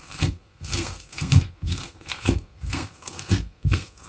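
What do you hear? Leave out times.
Black slime made with glue and shaving foam being pressed, patted and squeezed by hand: quick sticky pops and crackles of air pockets bursting.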